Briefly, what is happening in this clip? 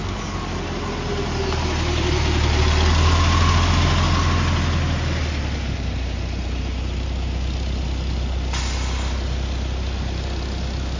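Isuzu Erga CNG city bus: its natural-gas engine starting and running, with short hisses of compressed air from the air brakes or doors.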